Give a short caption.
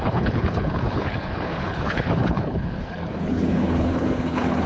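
Snowmobile engine running as it rides across the ice, with a steady rush of wind and track noise.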